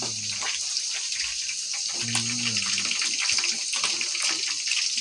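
Fish pieces deep-frying in hot oil in a steel pot: a steady sizzle with small crackles and pops.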